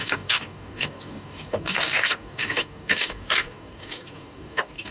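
Tarot cards being shuffled and handled: a quick series of sharp card clicks and brief papery swishes.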